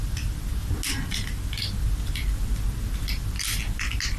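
Small, sharp clicks and snaps from a tape measure's parts being handled by hand during repair. There are two louder clicks about two and a half seconds apart, with fainter ticks between.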